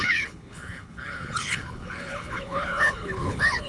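Young children's voices at play, calling out, with quack-like calls among them.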